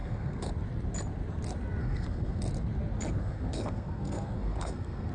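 Honor guards' hard-soled boots striking a stone floor in an even marching cadence: a sharp, metallic click roughly every half second, over a low steady rumble.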